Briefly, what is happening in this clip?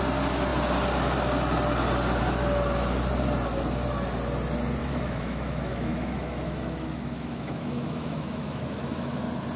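A concrete mixer truck drives past.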